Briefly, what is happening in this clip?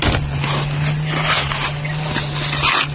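Dry corn husks being torn and stripped from ears of corn by hand, an irregular rustling and crackling with a few sharper snaps.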